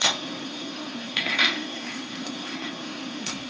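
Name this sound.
hammer on anvil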